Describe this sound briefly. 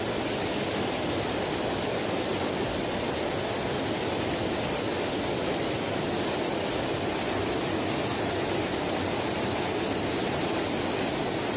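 Shallow rocky river rushing over stones in a steady, even rush of water.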